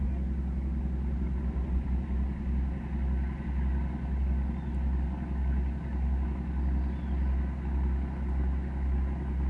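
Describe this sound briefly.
Low, steady engine drone from a passenger motor boat underway.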